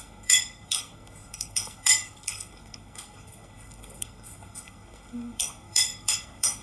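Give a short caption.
Metal spoon clinking against a glass bowl while scooping up the last of a soup.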